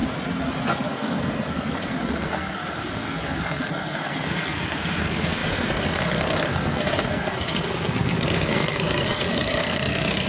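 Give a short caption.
Diesel engines of an Isuzu Elf dump truck and a Cat 320D hydraulic excavator running steadily.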